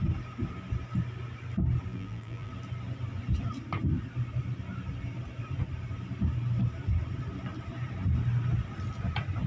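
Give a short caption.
Irregular soft thumps and a few sharp clicks as calamansi limes are cut with a small knife and squeezed by hand over a ceramic bowl, with a steady low hum underneath.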